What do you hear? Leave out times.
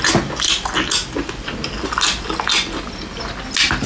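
Close-miked eating sounds: wet chewing and lip-smacking of braised pork intestines, made up of many sharp, irregular clicks.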